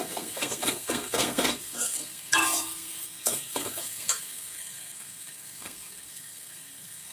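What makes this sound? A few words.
stirring pan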